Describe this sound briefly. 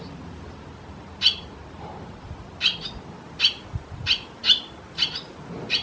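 Young barn swallows calling.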